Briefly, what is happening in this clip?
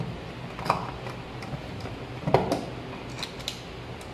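A white plastic lamp receptacle handled and pressed onto a plastic utility box.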